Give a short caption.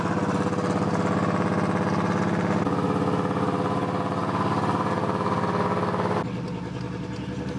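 1992 Mercedes 190E's inline-six engine and loud aftermarket exhaust running while the car drives at low city speed, heard from inside the cabin. The engine has a misfire.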